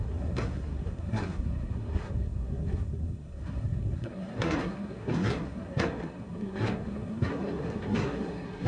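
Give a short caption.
Rail-riding hi-rail truck running along jointed track.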